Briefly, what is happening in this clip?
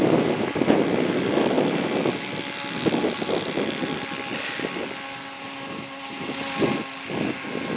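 Large radio-controlled model biplane's engine running steadily at idle, giving a constant drone.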